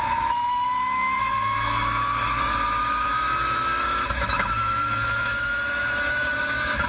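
Mustang race car's engine heard from inside the cockpit, pulling hard in fourth gear with its pitch rising steadily for about seven seconds. Near the end the engine eases off and the pitch falls as the car slows.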